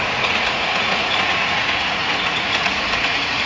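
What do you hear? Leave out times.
HO scale model train running along the layout track: the locomotive's motor and its metal wheels on the rails make a steady hissing rattle with faint clicks.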